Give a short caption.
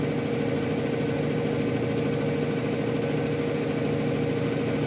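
Coal truck's diesel engine idling steadily.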